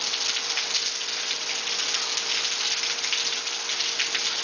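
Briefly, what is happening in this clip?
Heavy rain falling steadily on a concrete patio and yard, a dense even hiss full of small drop splashes, with a faint steady hum underneath.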